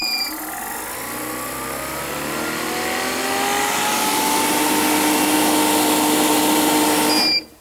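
Hilmor brushless DC refrigerant recovery machine in purge mode, clearing the last refrigerant from the machine into the recovery tank. It starts with a short beep about half a second in and runs with its pitch rising steadily and growing louder. About seven and a half seconds in it shuts off with another beep.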